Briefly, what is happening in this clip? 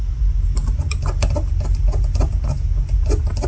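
Dense scratchy rubbing and scraping as adhesive residue is worked off a Samsung Galaxy S20's metal mid-frame, with cloth wiping, over a steady low hum.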